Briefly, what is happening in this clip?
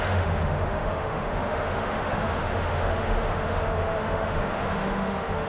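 Steady road and engine noise of a Honda CR-V driving through city traffic.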